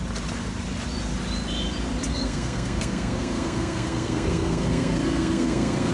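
Steady low engine hum of a motor vehicle, slowly growing louder.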